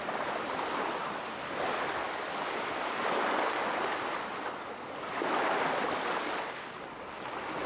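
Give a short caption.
Ocean waves breaking and washing ashore.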